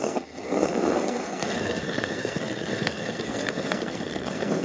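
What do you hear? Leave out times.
Two people slurping soup from bowls in one long, slow, continuous slurp, a steady sucking of air and liquid broken briefly a few times.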